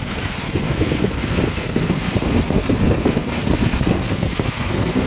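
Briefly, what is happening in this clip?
Wind buffeting the microphone in gusts, over small waves washing onto the sand.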